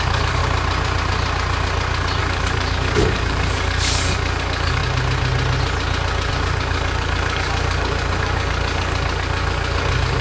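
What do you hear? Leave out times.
Tractor diesel engine running steadily at idle.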